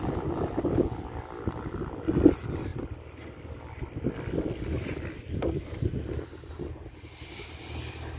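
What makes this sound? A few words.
wind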